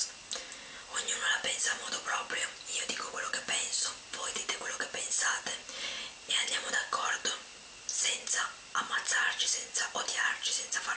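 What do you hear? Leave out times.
A woman whispering in Italian, in short phrases with brief pauses between them.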